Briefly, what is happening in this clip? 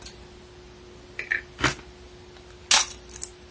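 Quail eggs being cracked open one after another over a stainless steel bowl.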